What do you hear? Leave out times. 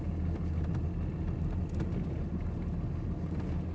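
Truck engine running steadily at low speed, a low hum heard from inside the cab, with the tyres rolling over packed snow and small scattered clicks.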